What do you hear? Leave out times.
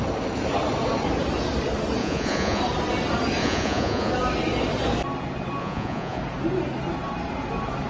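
Train and station noise: a steady rumble from a train at the platform.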